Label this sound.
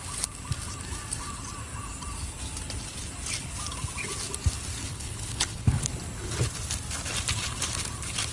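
animal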